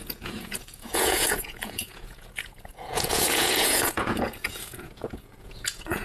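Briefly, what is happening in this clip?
Close-miked eating: a metal spoon clinking against a glass jar and a fork tapping and scraping a porcelain bowl, with chewing and slurping of instant noodles.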